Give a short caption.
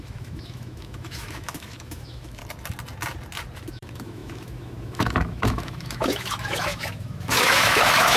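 Vegetable preparation on a wooden chopping board.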